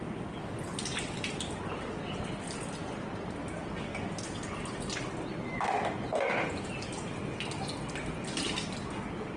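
Water from a bathroom tap running and dripping into a ceramic washbasin, with small splashes. Two short, loud knocks come about five and a half seconds in.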